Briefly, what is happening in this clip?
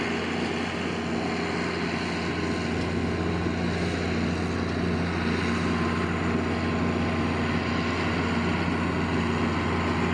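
John Deere 4650 tractor's six-cylinder turbo diesel running steadily under load while its PTO drives a 3975 forage harvester chopping alfalfa.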